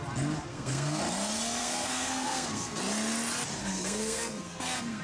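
Off-road racing vehicle's engine revving up and down over and over, its pitch climbing and dropping about once a second.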